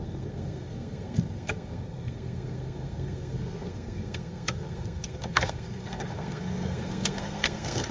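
Car engine running at low speed as the car creeps across a gravel car park, heard from inside the cabin as a steady low hum that grows a little louder near the end, with a few sharp clicks.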